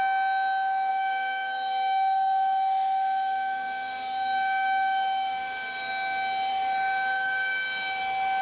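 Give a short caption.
Federal Signal 2001-SRN rotating electromechanical warning siren sounding the steady Full Alert tone. The pitch holds constant while the loudness swells and dips slightly as the horn rotates.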